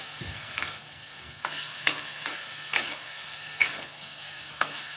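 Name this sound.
stirring spatula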